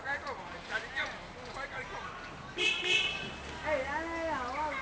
A group of elderly people chatting, Rode NT4, Sony Hi-MD MZ-RH1